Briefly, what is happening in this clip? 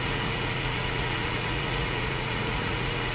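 A steady low machine hum with an even hiss over it, unchanging throughout, with no distinct knocks or clicks.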